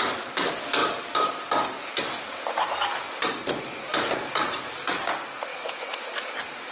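Metal ladle and tongs clanging against a wok as fried noodles are tossed, about two or three sharp knocks a second, some with a brief metallic ring. The knocks thin out after the middle, pause briefly, then resume near the end.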